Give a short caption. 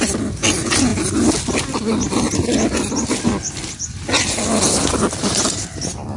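Grass and dry stalks rustling and a wire-mesh cage rat trap rattling as it is handled, with animal noises mixed in.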